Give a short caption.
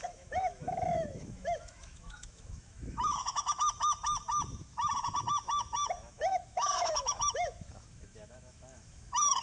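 Birds calling in repeated loud bursts of rapid, honking notes, with lower falling notes in between.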